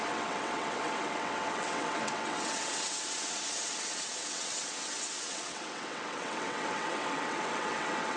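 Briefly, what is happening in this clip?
A 16-ton hydraulic closed-die forging hammer and its hydraulic power unit running with a steady hum and whine.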